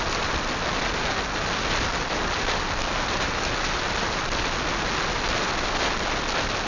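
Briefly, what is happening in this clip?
Steady, loud wind rush on the microphone of a Vespa GTS scooter riding at road speed, with road noise under it.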